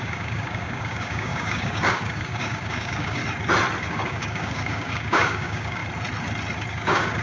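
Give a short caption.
Winch engine of a pile-driving rig running steadily. Sharp clanks come from the rig.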